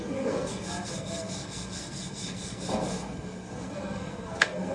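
Wooden rolling pin rolled back and forth over a floured sheet of layered maida dough on a countertop, a rhythmic rubbing of a few strokes a second. There is a sharp click about four and a half seconds in.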